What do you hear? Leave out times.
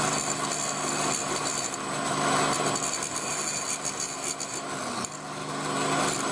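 Chain links clink.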